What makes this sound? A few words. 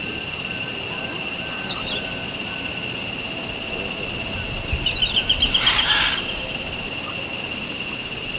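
bird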